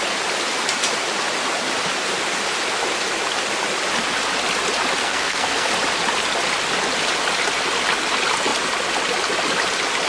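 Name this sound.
stream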